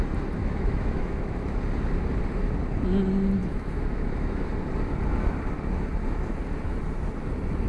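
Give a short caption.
Triumph Scrambler 400 X's single-cylinder engine running at highway cruising speed, under heavy wind rush over the microphone and tyre noise.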